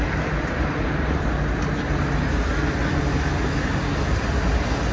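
City street ambience: a steady rumble of road traffic with a few faint ticks.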